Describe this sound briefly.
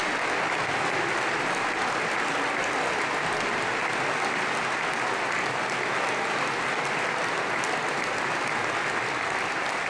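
A large assembly of members of parliament applauding steadily for nearly half a minute.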